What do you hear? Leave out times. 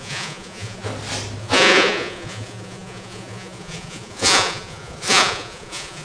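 Hard open-hand slaps and blows landing on a karateka's bare, tensed arms and torso during Sanchin kitae body conditioning.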